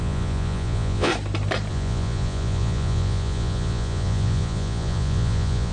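Two sharp clicks about half a second apart, a little over a second in, over a steady low mechanical hum.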